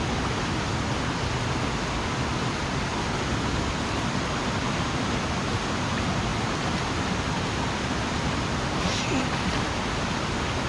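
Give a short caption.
Steady rushing of a waterfall's falling water.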